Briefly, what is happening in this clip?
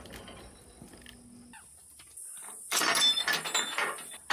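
A small Peteler two-foot-gauge gravel dump car being tipped by hand: a sharp clank of iron.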